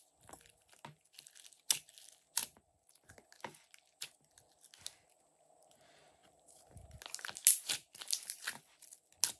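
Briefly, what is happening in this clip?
Hands kneading and pressing glossy slime mixed with soft clay, giving irregular sharp pops and crackles as the sticky slime pulls and air pockets burst.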